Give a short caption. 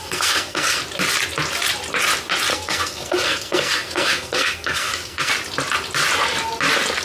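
Oxtail pot on the heat sizzling and crackling with frequent irregular pops as the seasoning sauce and butter beans are tipped in, with stirring and scraping sounds mixed in.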